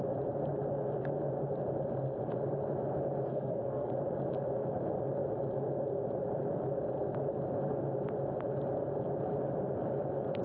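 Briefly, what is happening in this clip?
Vehicle engine running steadily: a constant low hum with occasional faint clicks.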